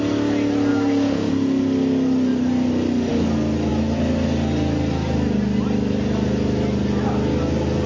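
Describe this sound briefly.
Pickup truck engine running hard in a mud pit, its revs rising and falling over and over as the driver works the throttle to push through the mud.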